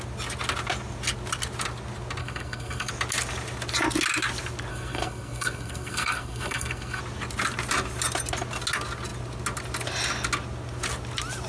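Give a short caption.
Internal power and ribbon cables being pulled out of an HP Pavilion desktop PC case: scattered small clicks, rattles and knocks of plastic Molex connectors and sheet metal.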